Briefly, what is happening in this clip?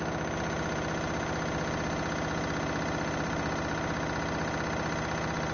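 Front-loading washing machine on its 1600 rpm spin cycle, the drum spinning at a steady high speed. It gives a steady hum with a high motor whine that neither rises nor falls.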